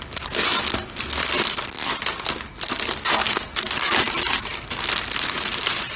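Irregular crinkling and rustling of plastic and paper being handled by hand, as a diamond painting inventory sheet is pulled out of the kit.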